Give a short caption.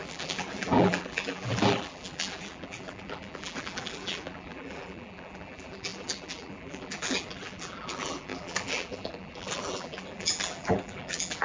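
Two people eating noodles.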